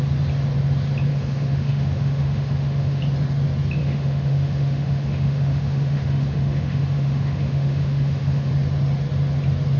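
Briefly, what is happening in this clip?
Steady low mechanical hum, unchanging throughout, with a few faint light ticks over it.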